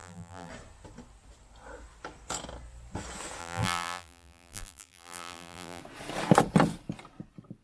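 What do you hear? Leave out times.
Hands and cable rubbing and scraping as an electrical wire is handled and worked with pliers, with a few sharp clicks and a louder crackling scrape late on.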